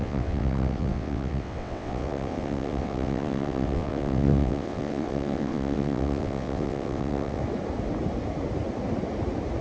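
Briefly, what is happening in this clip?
Ocean surf breaking and washing up on a sandy beach, a steady rushing wash, with wind buffeting the microphone.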